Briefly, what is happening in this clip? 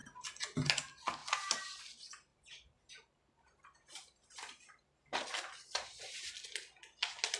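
Sheets of paper rustling in irregular bursts as the pages of a thick document are turned, lifted and squared up, with small scratches and taps between.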